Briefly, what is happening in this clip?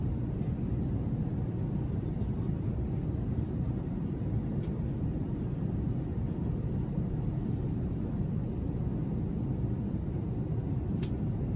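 Steady cabin noise of an Airbus A380-800 climbing after takeoff, heard from inside the cabin: an even low rumble of airflow and engines, with a few faint clicks.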